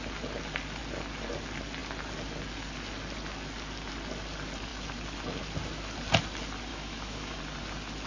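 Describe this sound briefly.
Spicy sauce sizzling steadily on a griddle pan under webfoot octopus and shrimp.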